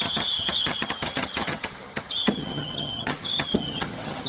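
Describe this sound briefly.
Aerial fireworks finale: many sharp bangs and crackles in rapid succession, with high wavering whistles running through most of it.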